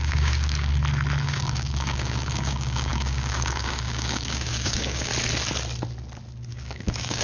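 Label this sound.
plastic wrap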